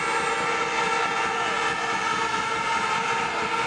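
Many horns blown together by a crowd of demonstrators: a dense, steady blare of overlapping horn tones.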